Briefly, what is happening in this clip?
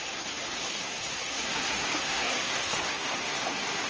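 A splash as a person drops into a river pool.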